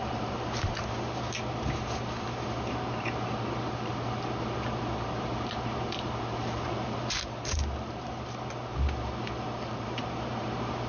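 Eating sounds: biting and chewing a Hunger Buster burger and soggy fries, heard as scattered short clicks, with a few louder ones about seven and nine seconds in, over a steady low hum.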